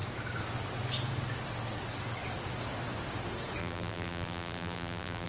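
A few short, high chirps of a small wild songbird, the cit keres (cabean, a flowerpecker), over a steady low hum and a steady high hiss.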